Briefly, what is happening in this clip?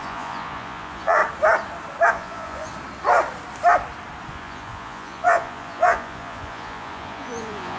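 Dog barking at the protection helper.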